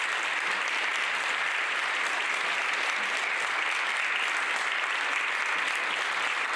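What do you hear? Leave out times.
A large audience applauding, loud and sustained.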